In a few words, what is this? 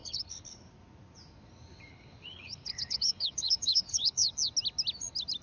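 songbird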